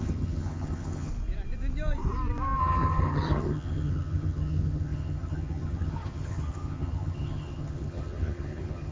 Camels at Pushkar rec. by Sebcatlitter